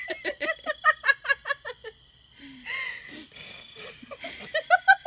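A woman giggling in quick, rhythmic bursts. She eases off about two seconds in and starts laughing again near the end.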